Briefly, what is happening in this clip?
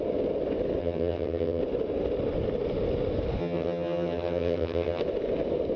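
Skateboard wheels rolling over asphalt with a steady, loud rumble as a dog tows the rider.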